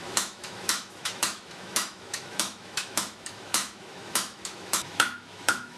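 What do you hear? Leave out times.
Blacksmith's hand hammer striking a red-hot iron bar on an anvil in a steady rhythm of blows.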